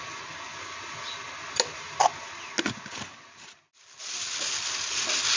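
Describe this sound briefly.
Steady hiss of background noise in several short clips that cut in and out.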